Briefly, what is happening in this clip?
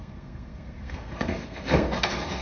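Clear plastic packaging bags crinkling and cardboard boxes being handled during unpacking, in irregular rustles, with a few sharp knocks as items are set down.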